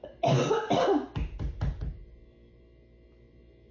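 A woman coughing: one hard cough about half a second in, then several shorter coughs and throat-clearing over the next second and a half.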